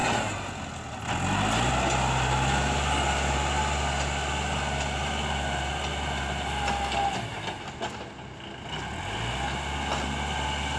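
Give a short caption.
Kubota L5018 tractor's diesel engine running steadily while its front dozer blade pushes soil. The engine note drops and climbs back several times.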